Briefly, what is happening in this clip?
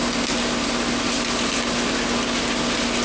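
Scattered light clicks of a precision Torx screwdriver working the small screws out of a laptop's aluminium bottom case, about ten irregular ticks over a steady low hum.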